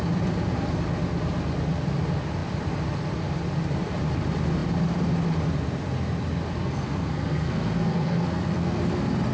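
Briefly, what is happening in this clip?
A transit bus's Cummins ISC diesel engine heard from on board.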